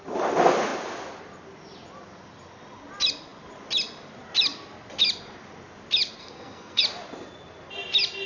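Rose-ringed parakeet giving eight short, high calls a bit under a second apart, starting a little before the middle. About half a second in comes a brief rush of noise, about as loud as the calls.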